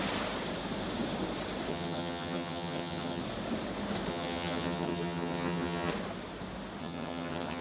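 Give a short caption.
Small waves breaking and washing up on a sandy beach: a steady surf hiss, with several louder surges as waves break.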